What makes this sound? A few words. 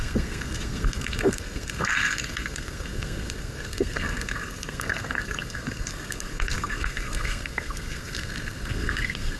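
underwater water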